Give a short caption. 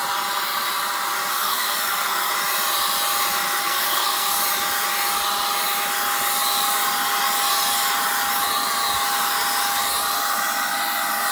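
Handheld electric paint spray gun running steadily as it sprays paint: a steady high motor whine over a slowly wavering hiss of air.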